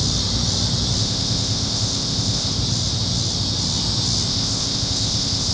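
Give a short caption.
A steady chorus of insects trilling high and with a fine, even pulse, over a low steady hum.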